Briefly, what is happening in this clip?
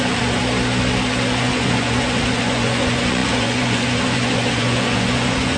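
Steady low hum with an even hiss, unchanging throughout, like a running fan or appliance motor.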